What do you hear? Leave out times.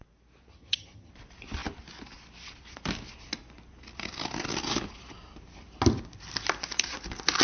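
A parcel's brown paper wrapping torn open by hand, in irregular rips and crumpling rustles.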